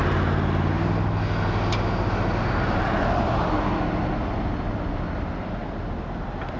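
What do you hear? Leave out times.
Highway traffic passing close by: cars and trucks going by one after another, the road noise and engine hum swelling and fading with each vehicle.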